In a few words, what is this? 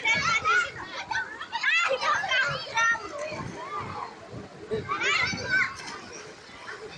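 children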